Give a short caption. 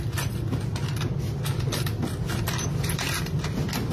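Light metallic clicks and taps, irregular and many, from hands handling and fitting parts on a Honda Click 125 engine's cast-aluminium crankcase during reassembly.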